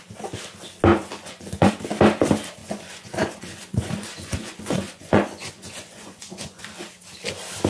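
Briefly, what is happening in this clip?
Soft yeast dough being kneaded by hand in a glass bowl: irregular soft knocks and squishes against the bowl.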